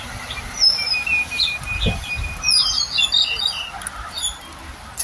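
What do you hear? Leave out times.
Birds chirping and calling in the trees: scattered short chirps.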